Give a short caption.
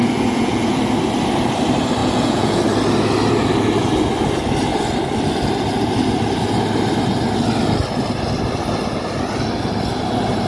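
Caterpillar 140K motor grader's diesel engine running steadily under load while its blade cuts and spreads gravel.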